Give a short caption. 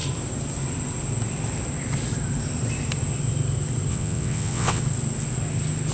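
Steady high-pitched insect drone in forest ambience, over a low steady hum, with a few short sharp clicks.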